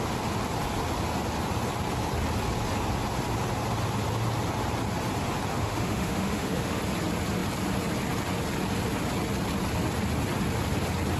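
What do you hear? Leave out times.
Very heavy rain pouring onto corrugated metal roofs and splashing on the wet street: a loud, steady, dense rush of noise.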